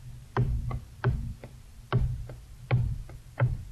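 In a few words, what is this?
drawing tablet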